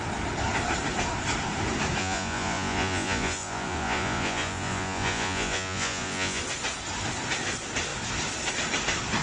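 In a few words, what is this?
freight train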